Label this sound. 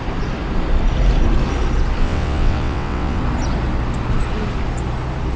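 car engine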